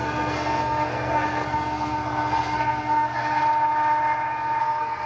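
BNSF coal train's rear distributed-power diesel locomotive passing and pulling away: a steady engine rumble with rail and wheel noise, under a steady high tone.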